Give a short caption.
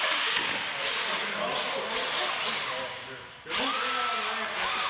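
Electric motor and gears of a radio-controlled monster truck whining as it is driven on a concrete floor.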